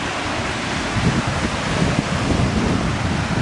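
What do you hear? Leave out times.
Wind blowing over the camera microphone, a steady rushing noise with no let-up.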